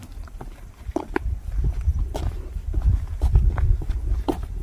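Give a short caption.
Handling noises as a car's rear hatch is opened and a plastic-wrapped food basket is lifted out and carried: scattered knocks, clicks and plastic rustling.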